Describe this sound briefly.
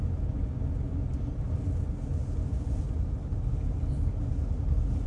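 A car driving at a steady speed: a continuous low rumble of engine and road noise.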